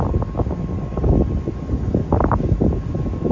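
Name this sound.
wind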